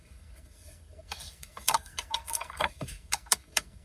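A thin plastic water bottle crackling and clicking as it is handled and drunk from: an irregular run of short, sharp cracks starting about a second in, over a low steady rumble in the car cabin.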